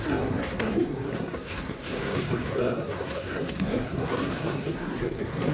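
Indistinct voices of several people talking in a room, with two short sharp knocks about half a second in.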